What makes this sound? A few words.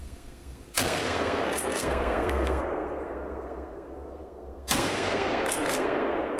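rifle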